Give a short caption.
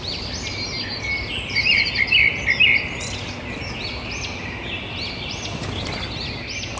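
Songbirds chirping and singing in repeated bouts of quick, rapidly repeated notes, with brief pauses between bouts.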